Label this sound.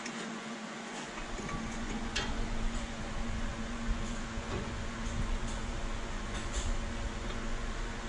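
brake caliper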